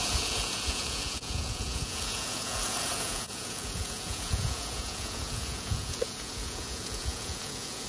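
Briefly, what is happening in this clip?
Marinated chicken satay skewers sizzling in hot oil in a nonstick pan.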